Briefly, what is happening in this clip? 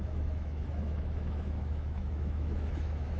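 Steady low rumble of waterfront ambience under a wash of noise.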